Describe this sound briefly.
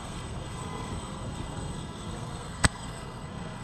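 Sikorsky CH-53 Sea Stallion helicopter's twin turboshaft engines running on the ground: a steady low rumble with a thin, constant high whine.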